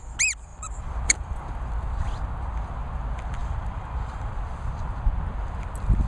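A rubber squeaky toy squeaking: four or five short, high squeaks in quick succession in the first second and a half, followed by a steady low rumble.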